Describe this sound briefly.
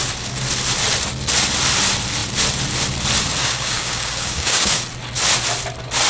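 Thin plastic bag crinkling and rustling as it is pulled and handled around a large ball of dough.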